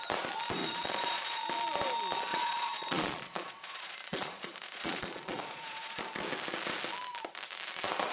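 Finale of a fused rack of consumer fireworks: a dense, irregular run of launches, bangs and crackling bursts, with a steady high tone running through parts of it.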